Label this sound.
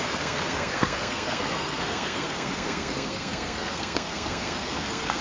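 stream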